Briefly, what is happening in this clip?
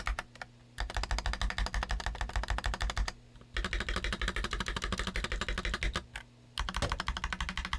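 Typing sound test on an MK870 mechanical keyboard with its stock steel plate, JWK Black linear switches and DCX black-on-white keycaps.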